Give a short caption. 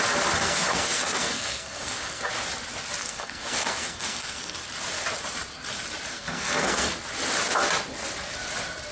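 Irregular rustling and scraping handling noises with a few sharper clicks, coming in louder clusters.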